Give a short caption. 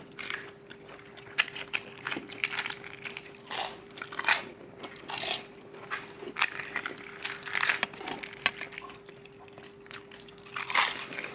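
Several people biting and chewing crisp, hollow pani puri (golgappa) shells: quick, irregular crunches and crackles throughout. A faint steady hum sits underneath.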